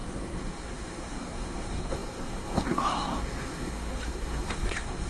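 A man sipping beer from a glass, then swallowing and making small wet mouth clicks and lip smacks as he tastes it.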